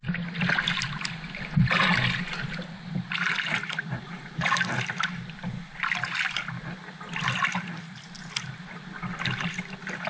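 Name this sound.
kayak paddle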